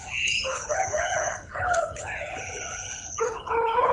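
Chickens clucking faintly, then a rooster crowing one long drawn-out call from about three and a half seconds in. Near the middle come a couple of sharp clicks from pruning scissors snipping twigs.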